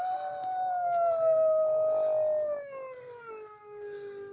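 Wolves howling: a long howl that rises briefly at the start, then slides slowly down in pitch and tails off near the end.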